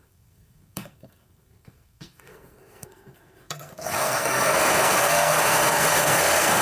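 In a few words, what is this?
power saw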